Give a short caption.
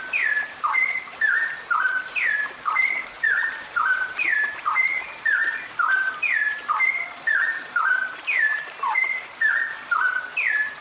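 Female straw-headed bulbul (cucak rowo) calling in a long, unbroken run ("ropel").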